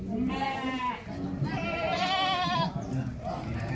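Goats bleating twice: a short bleat about half a second in, then a longer, louder, quavering bleat around two seconds in, over low background chatter.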